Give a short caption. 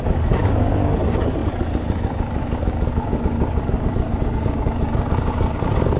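Dirt bike engine heard from the rider's helmet camera, revving up and down over and over as the bike is ridden along a rough bush trail.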